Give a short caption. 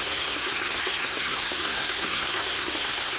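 Steady watery hiss of wet snow and sleet falling on rock, with faint fine pattering and a trickling quality.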